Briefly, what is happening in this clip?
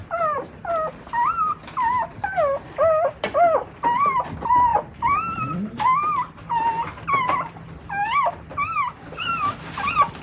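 Newborn Akita puppies squeaking and whimpering, many short high cries one after another.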